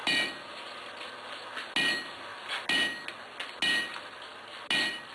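Hand hammer striking a red-hot iron bar on an anvil, five blows at an uneven pace, each with a brief metallic ring.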